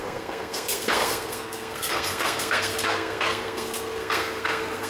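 Footsteps on pavement, about two or three a second, over a steady hum from construction machinery.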